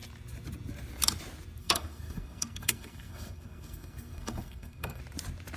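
Small metallic clicks as a steel coil lock spring is hooked onto the bolts of a rocker recliner mechanism, with a few sharp clicks roughly a second apart, over a faint low hum.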